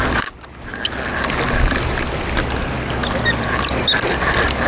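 Shallow seawater sloshing around a wading angler's legs, with scattered light clicks. The sound drops out almost completely for about half a second near the start.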